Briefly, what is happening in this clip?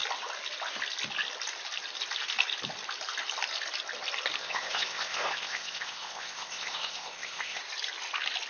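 Hands mixing and kneading wet, sticky bread dough in an enamel basin as water is worked into the flour: a steady run of small wet clicks and squelches.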